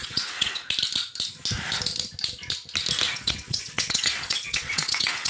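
Irregular rattling and clicking, several sharp ticks a second.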